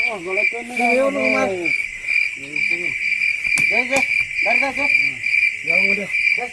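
Crickets chirping in a steady, even pulse, about two to three chirps a second, under people's voices talking in short bursts.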